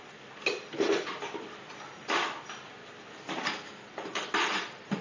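Small metal cups and lids clattering on a tiled floor as macaws pick them up in their beaks and drop them: about seven irregular knocks and rattles, the loudest a little after the middle and near the end.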